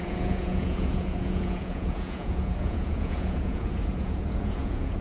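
Ferry engine running under way with a steady low drone and hum, over the rush of the wake water along the hull and wind buffeting the microphone.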